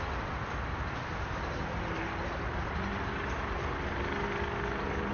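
Freight cars rolling past on the track, a tank car and then an open hopper: a steady rumble of steel wheels on rails. Faint steady tones join in about two seconds in.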